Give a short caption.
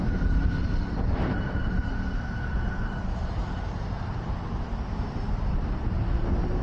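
Heavy wind buffeting the microphone over a steady low road rumble, as from travelling at speed on a highway.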